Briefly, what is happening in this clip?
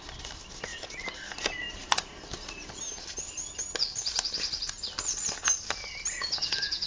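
Birds chirping in quick, high repeated trills, in three spells with quieter gaps between. Soft crinkles and clicks of origami paper being creased and folded by hand come through underneath.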